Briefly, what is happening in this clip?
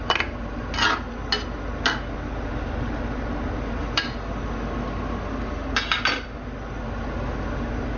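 A metal ladle clinking and scraping against a stainless steel pan while stirring a chicken stew with potatoes and carrots: about twenty scattered sharp clinks over a steady background hum.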